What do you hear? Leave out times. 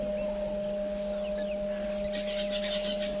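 A steady electrical hum with a pure tone, with short chirps of birds calling faintly now and then.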